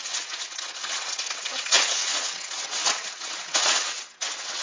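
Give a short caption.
Clear plastic garment bag around a folded T-shirt crinkling as it is handled.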